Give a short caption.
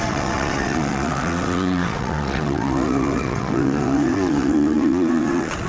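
Motocross bike engine heard close up from on the bike, revving up and dropping back over and over as the rider accelerates and shifts round the track.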